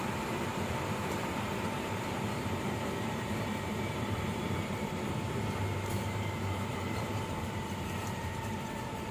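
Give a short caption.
Medium bus driving at steady speed, its engine and road noise heard from inside the driver's cab as a steady rumble, with a thin, steady high whine running through it.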